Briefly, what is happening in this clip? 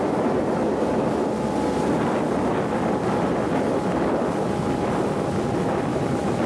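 Wind rushing over the microphone with a boat motor running steadily beneath it, over the churning rush of the Bono tidal bore's breaking wave. The noise is steady throughout, with a faint thin whine from the motor.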